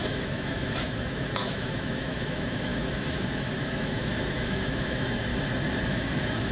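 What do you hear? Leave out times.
Food stir-frying in a wok over a high gas flame: a steady roar of burner and sizzling, with a metal ladle knocking and scraping against the wok a few times.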